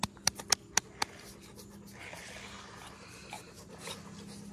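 A hand patting a pit bull's side: a run of quick, sharp pats, about four a second, that stops after about a second and a half, followed by a steady low hum.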